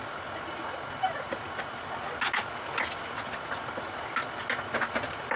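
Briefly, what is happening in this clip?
Chef's knife chopping pork on a wooden cutting board.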